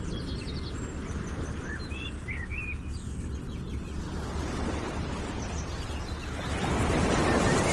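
Background ambience: a steady wash of noise over a low hum, with a few faint chirps one and a half to two and a half seconds in and the noise swelling near the end.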